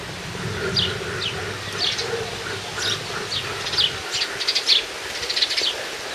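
Small birds chirping: many short, high, falling notes in quick runs, busiest in the second half, over a faint steady hum.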